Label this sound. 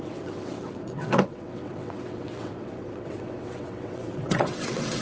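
sewing machine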